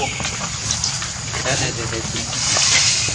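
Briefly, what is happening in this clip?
Outdoor ambience with indistinct background voices over a steady low hum.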